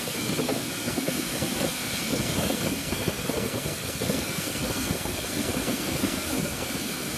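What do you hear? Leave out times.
Steel mill roller conveyor and reheat furnace running, carrying a red-hot steel billet. A loud, steady hiss with an irregular low rumbling clatter underneath.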